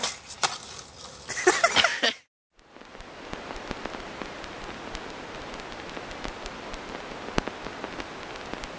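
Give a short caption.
Skateboard wheels rolling and scraping on concrete.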